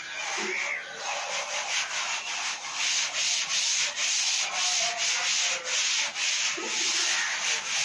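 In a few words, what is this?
blackboard eraser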